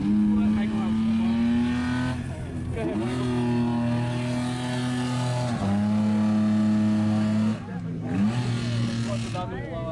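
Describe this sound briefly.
Demolition-derby car and pickup engines revving hard again and again, the pitch climbing and falling with each run.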